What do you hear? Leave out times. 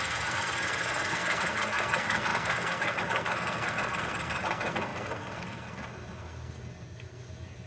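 A bowl gouge rough-turning a spinning wooden bowl blank on a lathe: a loud, steady shaving noise of the cut.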